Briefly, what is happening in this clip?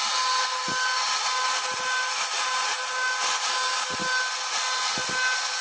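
CNC router spindle running with a small router bit carving a relief pattern into wood: a steady high whine of several tones over the continuous hiss of the bit cutting.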